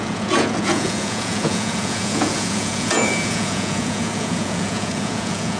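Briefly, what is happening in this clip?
Hamburger patties and hot dogs sizzling on a gas grill, a steady frying hiss.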